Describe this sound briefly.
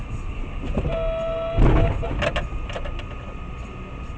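Vehicle collision caught on a dash cam: steady road and engine rumble, a short steady tone.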